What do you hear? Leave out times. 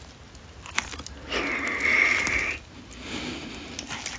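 Close-miked mukbang eating sounds from marinated grilled beef short ribs (LA galbi): scattered clicks and smacks of chewing and biting.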